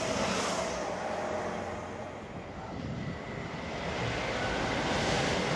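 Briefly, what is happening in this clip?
A Class 180 diesel multiple unit passing through the platform.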